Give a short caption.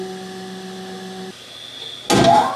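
A single sharp knock.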